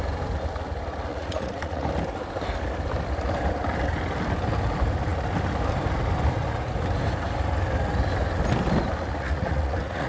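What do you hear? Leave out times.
Motorcycle engine running steadily under way on a rough dirt track, with occasional short knocks as it rides over bumps.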